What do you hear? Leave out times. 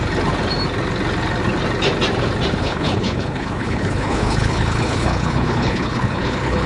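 Tractor's diesel engine running steadily as the tractor drives along, with a continuous low engine note.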